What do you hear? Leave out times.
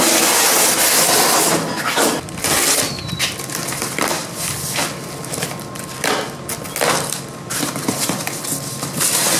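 A large cardboard shipping box being cut and pulled open: a blade slitting the packing tape, cardboard tearing and flaps scraping, with scattered knocks and rustling.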